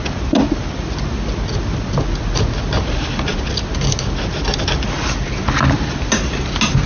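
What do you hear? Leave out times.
Mostly quiet, with scattered faint clicks and taps from a circuit board and its parts being handled during desoldering with a soldering iron and desoldering wick.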